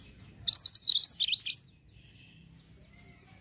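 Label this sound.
songbird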